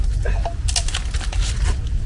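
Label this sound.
scraping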